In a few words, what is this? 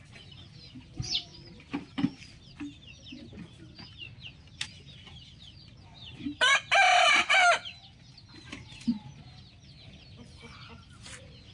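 rooster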